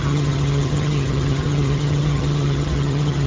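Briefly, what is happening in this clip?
Helicopter in flight: the rotor and engine run at a steady, unchanging level, with a strong low hum and a few fixed higher tones.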